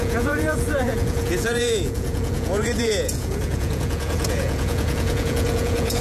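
Trawler's engine running steadily under way: a constant low drone with a steady hum over it, with a few short bits of voice.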